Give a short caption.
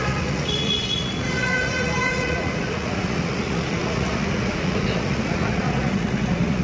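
Busy road traffic.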